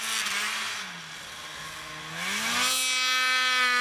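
Snowmobile engine working through deep powder. The revs sag, then climb sharply about two-thirds of the way in and are held high.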